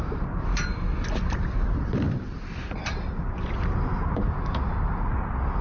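Plastic fishing kayak being hauled by a bow rope onto a boat trailer's carpeted bunks: scattered knocks and clicks from the hull and trailer, the loudest a thump about two seconds in, over a steady low rumble.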